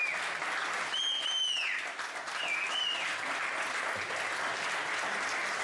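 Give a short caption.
Guests applauding, a steady dense clapping with a few high cheers over it.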